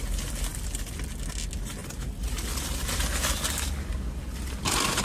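Foil burger wrapper crinkling in the hands while a burger is bitten and chewed, with a louder crinkle of the foil about five seconds in.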